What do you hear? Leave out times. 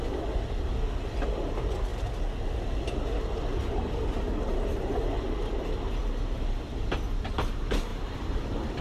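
Narrow-gauge Alishan Forest Railway train running behind a DL-41 diesel locomotive: a steady low rumble.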